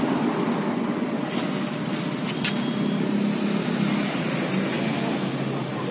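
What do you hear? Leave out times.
Steady low background rumble, like distant road traffic, with a few faint sharp clicks.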